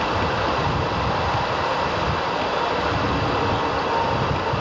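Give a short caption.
Wind buffeting a camcorder microphone.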